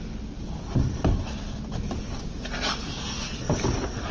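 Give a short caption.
Pages of a large artbook being turned by hand: quiet paper rustling and sliding.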